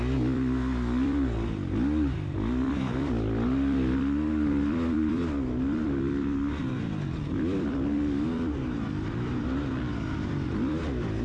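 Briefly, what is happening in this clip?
Dirt bike engine being ridden hard, revving up and down continuously, its pitch rising and falling with the throttle and gear changes.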